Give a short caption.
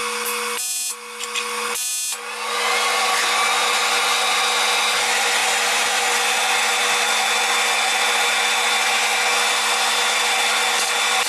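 Primeweld TIG325X welding machine's cooling fan running: a steady air rush with a constant hum.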